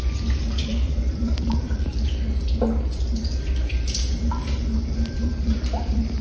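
Steady low machinery hum in a small washroom, with faint drips and small clicks now and then.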